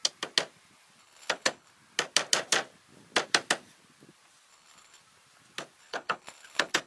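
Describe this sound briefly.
Hammer nailing wooden roof boards.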